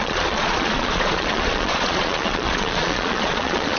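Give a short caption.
Steady rush of a small stream's flowing water.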